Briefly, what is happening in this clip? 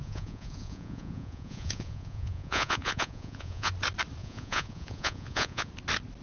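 Freshly cut buckthorn branches being gathered and dragged over grass: a scatter of sharp snaps and clicks from twigs.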